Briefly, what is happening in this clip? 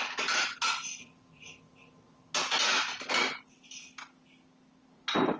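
Irregular clattering and clinking in about six short, sharp bursts, heard through a voice-call microphone.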